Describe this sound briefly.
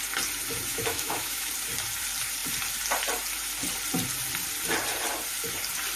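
Minced garlic and grated ginger sizzling in hot oil in a non-stick kadhai, with a steady hiss, while a wooden spatula stirs and scrapes the pan in scattered clicks and taps.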